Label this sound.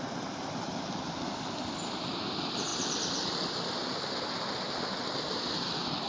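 finch; waterfall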